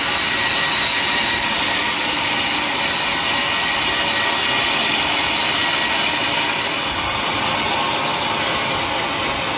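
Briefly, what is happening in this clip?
Large vertical band saw ripping a teak log lengthwise.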